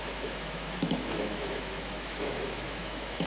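Computer mouse button clicking over near silence: two quick double clicks, about half a second in and near the end.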